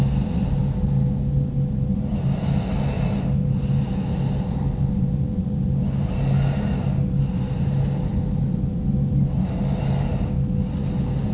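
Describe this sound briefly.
A person breathing slowly and deeply through the nose while holding a stretch, about four unhurried in-and-out breath cycles. A steady low hum runs underneath.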